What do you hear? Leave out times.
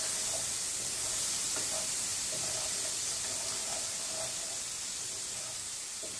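Crushed garlic and salt frying in hot oil in an aluminium pan, sizzling as it is cooked toward golden, stirred with a wooden spoon.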